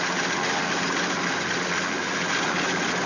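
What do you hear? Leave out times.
Helicopter hovering low during a rooftop air-conditioner lift, its rotor and engine running steadily with a constant high whine.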